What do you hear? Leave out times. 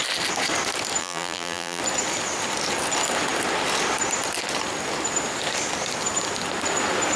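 Land hermit crabs scrabbling over dry leaves and shells: scattered rustles and small clicks over a steady hiss.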